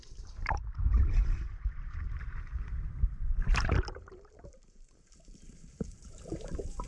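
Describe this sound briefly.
Seawater sloshing and gurgling around a camera at the sea surface as small waves wash over it, with uneven surges and sharp splashes.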